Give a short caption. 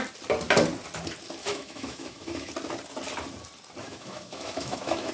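White ducks feeding from a tub of dry crushed feed: a fast, irregular patter of bills pecking and dabbling in the grain.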